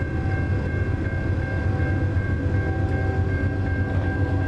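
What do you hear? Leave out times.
Railroad grade-crossing bell ringing steadily with the gates down, over a constant low rumble.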